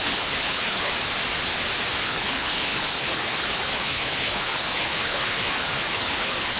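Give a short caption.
Loud, steady static hiss, an even wash of noise with no other sound in it: the audio track has dropped out into noise, a recording fault of the screen capture.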